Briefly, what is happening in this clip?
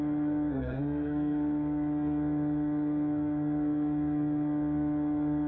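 Camarad RC bait boat's drive motor whining steadily at full speed, heard from on board.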